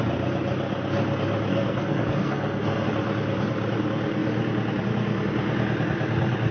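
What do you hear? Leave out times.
Mitsubishi Canter dump truck's diesel engine running steadily as the truck crawls along a rutted dirt track.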